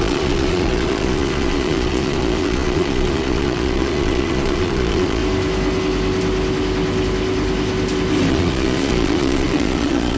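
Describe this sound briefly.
Copper wire granulator line running: a steady mechanical hum with a fast low throbbing and a couple of held tones, from its motors, blower and vibrating separator table.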